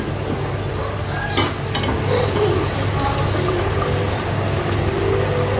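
Curry gravy bubbling at a boil in an open pot on a gas stove, over a steady low hum, with one faint tick about one and a half seconds in.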